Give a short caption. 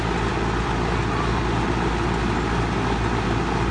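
A steady outdoor hiss with a low hum runs throughout.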